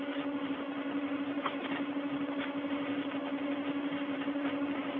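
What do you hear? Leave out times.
Steady hum and hiss of an open spacewalk radio audio channel, with a constant low droning tone and a few faint clicks.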